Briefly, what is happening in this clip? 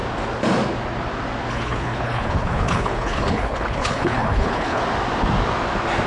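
Steady scrap-yard background rumble with several sharp knocks of scrap metal pieces being handled.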